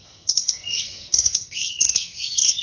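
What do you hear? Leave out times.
Small songbirds chirping and twittering fast: many short high notes and quick rising and falling trills, with sharp clicking notes among them.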